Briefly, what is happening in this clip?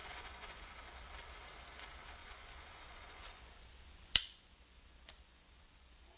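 Butane lighter hissing steadily as its flame is held to soy-wax-coated wood chips that are slow to catch.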